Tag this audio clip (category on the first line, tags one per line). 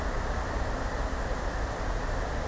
Soundscapes > Nature
field-recording
raspberry-pi
soundscape
natural-soundscape
phenological-recording
nature
alice-holt-forest
meadow